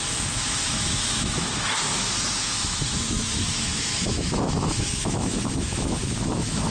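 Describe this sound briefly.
Wind buffeting the microphone.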